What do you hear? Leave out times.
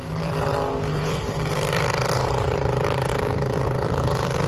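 Car engine held at high revs through a tyre-smoking burnout.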